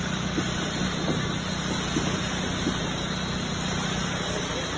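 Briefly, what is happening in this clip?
Concrete pump and truck engine running steadily, a low hum under a rushing haze, while high-slump concrete is pumped onto the slab. A single sharp knock sounds late on.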